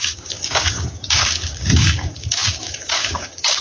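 Footsteps on a wet, rain-soaked dirt track, a step roughly every half second.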